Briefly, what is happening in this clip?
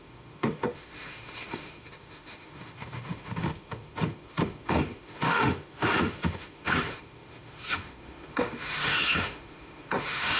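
Stanley 220 block plane taking shavings off the edge of a wooden board.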